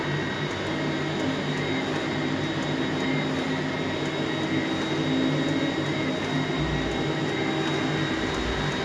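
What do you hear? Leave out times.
Epson T7200 large-format inkjet printer printing.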